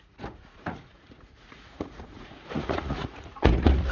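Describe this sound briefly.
Car doors and seats being handled as two people climb into the front of a car.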